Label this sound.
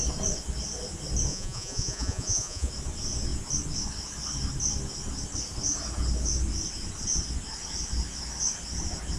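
insect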